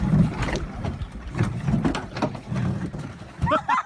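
A canoe knocking and bumping against a wooden dock as a man climbs in and it tips over into the water, with splashing. A voice cries out near the end.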